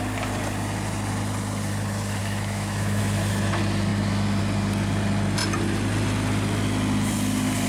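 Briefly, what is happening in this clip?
Kubota U20 mini excavator's diesel engine running steadily.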